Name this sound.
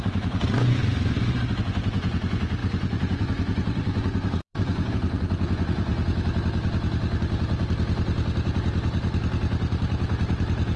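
motorcycle exhaust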